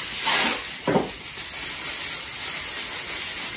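Aluminium kitchen foil rustling and crinkling as a sheet is pulled from the roll and spread over a roasting tray, with a couple of louder crackles about half a second in.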